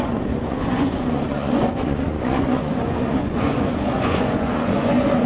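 Racing outboard motors of tunnel boats running flat out as they pass, a steady buzzing drone whose pitch wavers slightly.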